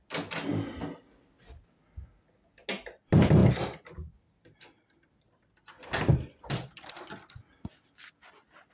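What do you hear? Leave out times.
Several thuds, knocks and rustles in a small, mostly empty room.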